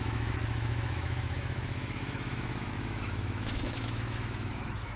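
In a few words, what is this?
engine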